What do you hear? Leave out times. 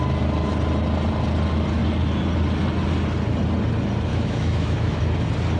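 Road traffic from trucks and cars in a queue of congested traffic: a steady low engine rumble.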